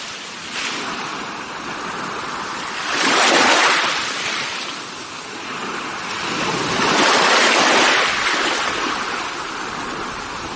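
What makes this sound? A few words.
waves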